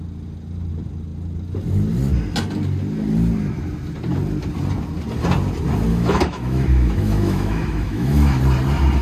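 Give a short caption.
Ford Fiesta ST180 engine running.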